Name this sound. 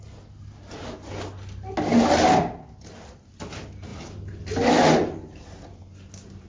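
plastering float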